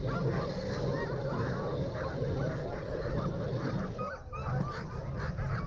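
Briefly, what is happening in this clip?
A team of sled dogs in harness barking and yelping in an excited chorus, many voices overlapping, eager to run at a race start. A steady low rumble lies underneath.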